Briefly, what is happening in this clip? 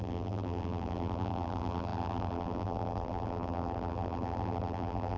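Mobility Dipper 4x4 loader's engine running steadily right beside the microphone as the loader drives, a constant low drone with no revving.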